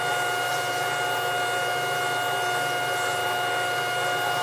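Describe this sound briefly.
Electric power tool running steadily while cutting the curved edge of an oak-and-epoxy resin panel: a constant motor whine over cutting hiss.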